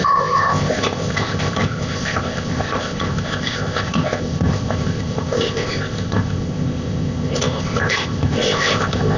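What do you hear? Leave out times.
Steel ladle stirring and scraping onion-tomato masala in a pot, the masala sizzling with a little water just added.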